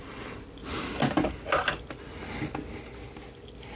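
Light handling noise as a soldering iron and solder wire are picked up and brought to the work: a few soft clicks and rustles, the sharpest just over a second in.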